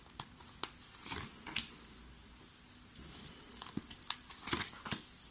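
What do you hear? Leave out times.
Tarot cards drawn from the deck and laid one by one onto a cloth-covered table.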